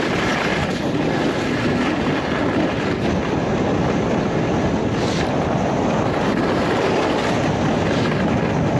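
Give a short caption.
Wind rushing over the microphone and skis hissing and scraping on snow during a downhill ski run. The scraping swells louder several times.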